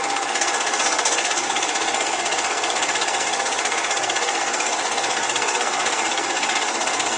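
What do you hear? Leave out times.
Home-movie film projector running: the steady, even clatter of its film-advance mechanism.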